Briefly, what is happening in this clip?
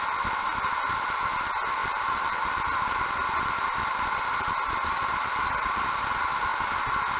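Steady, even hiss that does not change, heard inside a stationary car.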